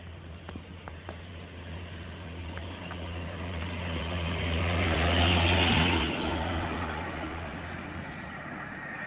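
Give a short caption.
Trucks passing by on a road: engine and tyre noise swells to a peak and fades away, several times.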